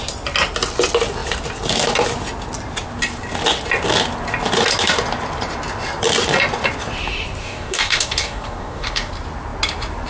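Scattered metal clinks and knocks from handling a compressed coil spring held by spring compressors while a new front strut and its rubber dust boot are fitted into it.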